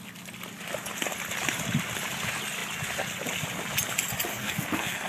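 Dogs splashing as they wade and run through shallow pond water: a steady sloshing with short splashes, which gets louder about a second in.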